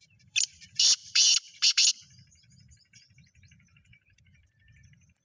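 Black francolin (kala or sheedi teetar) giving its loud, grating call: about five harsh notes in a quick burst lasting a second and a half, starting about half a second in.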